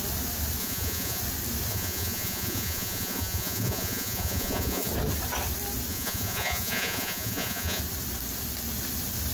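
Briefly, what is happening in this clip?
Scrambled eggs with vegetables sizzling steadily in a Gotham frying pan, with scattered sharp clicks and knocks.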